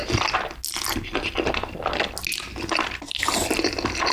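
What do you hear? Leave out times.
Close-miked eating sounds: wet, irregular chewing and smacking of saucy stir-fried spicy ramen noodles.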